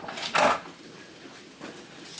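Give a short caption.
Metal kitchenware clattering on a kitchen counter.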